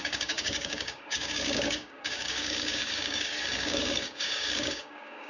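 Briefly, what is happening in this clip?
Bowl gouge cutting the outside of a black walnut bowl spinning on a midi-lathe.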